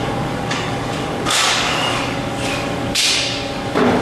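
Sharp metallic bangs, three of them at irregular gaps of about a second or more, each ringing briefly, over a steady low hum of workshop background.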